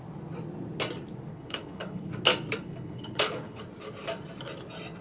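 Metal clinks and taps from handling an old kerosene lantern's metal frame and parts, with three sharper knocks about one, two and a half and three and a half seconds in.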